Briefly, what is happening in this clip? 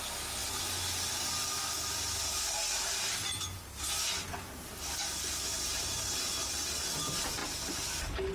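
Small fishing boat's engine running with a steady low drone under an even hiss.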